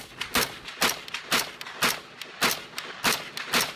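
AR-15 rifle firing steel-case ammunition in steady semi-automatic shots, about two a second, eight shots in all, each with a short echo. The rifle is fitted with a reduced-power hammer and trigger spring set, and every round goes off.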